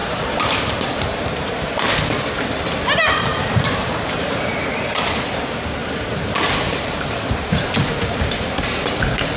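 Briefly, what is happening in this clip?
Badminton rally.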